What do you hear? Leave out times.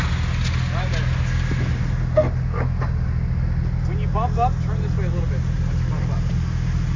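Off-road Jeep engine running at a low, steady rumble while rock crawling, revving up and easing back several times as it works over the ledges.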